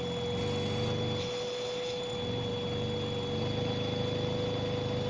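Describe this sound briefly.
Vacuum cleaner running steadily with a high whine, its suction driving a Lego inline two-cylinder vacuum engine that runs with a steady rhythmic chatter. A few times a brief rush of hissing air breaks in and the engine's rhythm drops out.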